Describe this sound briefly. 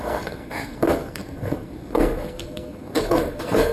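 A dog pawing and nosing at a plastic hamster cage: irregular taps, scrapes and rattles.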